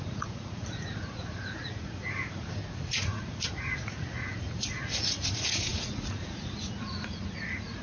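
A dog biting and chewing a lizard: a few sharp, crunching clicks around the middle, over quiet background with faint, short bird calls.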